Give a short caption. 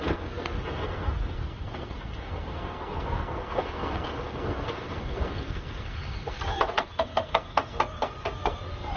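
A pickup-mounted snow plow at work in heavy, wet slush: a steady rumble of the truck and blade pushing snow, with wind buffeting the microphone.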